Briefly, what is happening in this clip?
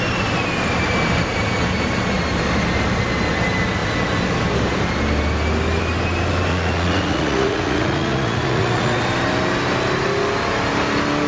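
Stock Toyota GR86's 2.4-litre flat-four engine running on a chassis dyno: it holds low revs.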